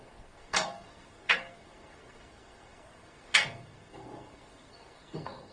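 A tape measure worked against corrugated steel wall sheeting: three sharp metallic clicks with a brief ring, about half a second in, one and a half seconds in and three and a half seconds in, then a few smaller clicks near the end.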